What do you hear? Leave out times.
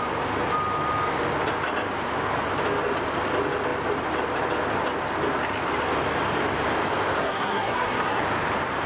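Large tracked demolition excavators, including a Caterpillar 374F, running with a steady diesel engine din. Over it an excavator's travel alarm beeps.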